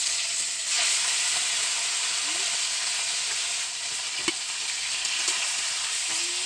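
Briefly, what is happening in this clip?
Tilapia frying in hot oil in a wok: a loud, steady sizzle.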